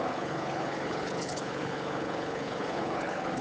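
A motor running steadily with an even, unchanging drone. A couple of faint high clicks come about a second in.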